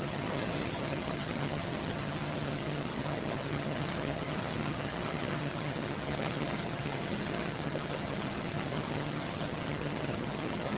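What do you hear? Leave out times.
Steady rush of big river whitewater rapids breaking around a standing wave.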